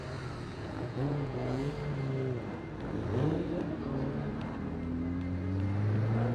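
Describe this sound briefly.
AC Cobra's V8 engine running and being revved.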